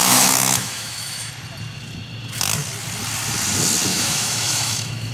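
VADS-1 six-barrel 20mm Gatling anti-aircraft gun firing a burst, a continuous rapid-fire roar that cuts off abruptly a little under a second in. A single short sharp bang follows nearly two seconds later.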